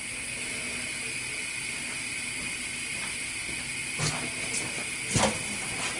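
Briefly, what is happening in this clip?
Steady background hiss.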